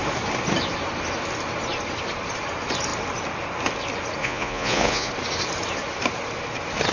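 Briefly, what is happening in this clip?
Japanese tits' wings whirring in several brief flutters as they fly to and from a seed board.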